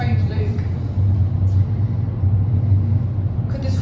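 A steady, deep background hum, with a few soft spoken words at the very start.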